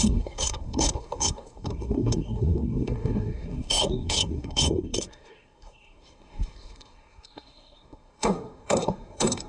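Ratcheting wrench clicking in quick regular strokes as it backs off the castle nut on a tie rod end. After a short pause, a run of loud, sharp metal strikes comes near the end, about two a second: hammer blows knocking the tie rod end's stud loose from the steering knuckle.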